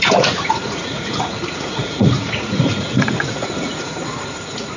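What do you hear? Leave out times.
Water splashing and dripping in a plastic tub as a baby Podocnemis river turtle is set into it: a few short splashes.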